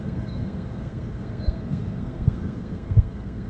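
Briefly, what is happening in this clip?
Royal Vision bottle-drop vending machine running with a steady hum and a faint steady tone.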